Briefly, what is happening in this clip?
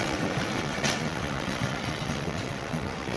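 Passenger coaches of a fast train rolling past close by: a steady rumble with the clickety-clack of wheels over rail joints.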